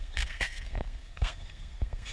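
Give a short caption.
Wind rumbling on the microphone over seawater lapping and slapping against a concrete seawall, with several brief splashes.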